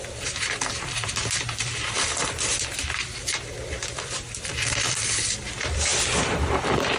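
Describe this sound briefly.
Friction Labs gym chalk, loose powder and small chunks, being squeezed and crumbled between bare hands: soft, irregular crunching and crackling with many small clicks.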